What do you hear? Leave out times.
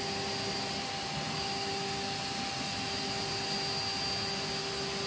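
Electric dog blower drying a wet husky's coat, running steadily with a rush of air and a steady motor whine.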